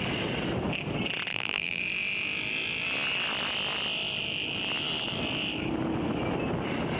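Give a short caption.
Wind rushing over the microphone of a moving vehicle, mixed with steady engine noise while riding along a road behind a stunt motorcycle.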